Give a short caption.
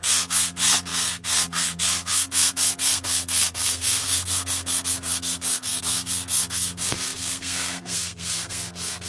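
Hand sanding of cured Bondo body filler with 120-grit sandpaper wrapped on a wooden block.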